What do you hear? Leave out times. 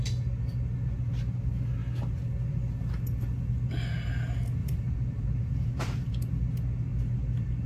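Light metallic clicks and taps of hand tools being picked up and set down on the steel mill table, with a hex key working in the boring head, over a steady low hum.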